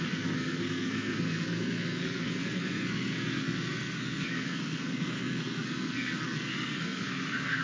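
Steady outdoor hiss over a low hum, with a few short, falling bird chirps scattered through.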